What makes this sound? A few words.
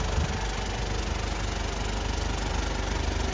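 diesel engine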